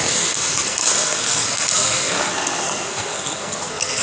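Badminton rackets striking shuttlecocks and shoes hitting the court floor: a string of irregular sharp clicks and knocks, with voices in the background.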